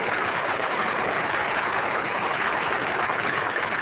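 Studio audience applauding: a dense, steady wash of clapping with no break.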